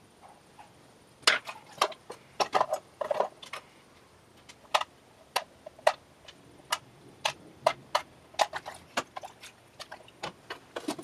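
Small metal carburetor parts clinking as they are dropped into the wire parts basket of a can of carburetor dip cleaner: a string of sharp, irregular clicks and taps, starting about a second in.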